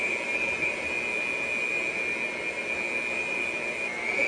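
Electric hand mixer running steadily, its beaters churning a thick batter: a constant high whine over a whirring hiss, the pitch rising slightly near the end.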